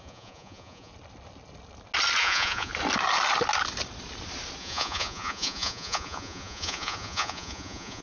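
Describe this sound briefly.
Scallop and mussel shells clattering and clinking against one another and a metal pan as they are handled.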